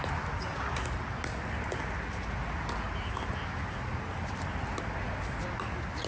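A pickleball rally: paddles striking the hard plastic ball, a short sharp pock every second or so, over a steady low background rumble.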